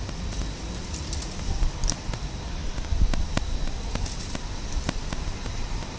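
Outdoor low rumble of wind and city traffic on a nest-camera microphone, gusting louder in the middle, with scattered sharp clicks.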